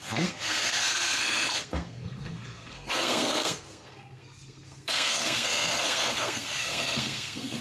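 Rubber balloon rubbed against carpet: three stretches of rubbing noise, the first opening with a short rising squeak, a brief louder one in the middle, and a longer one that slowly fades.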